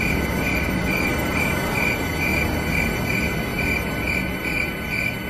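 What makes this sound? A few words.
cricket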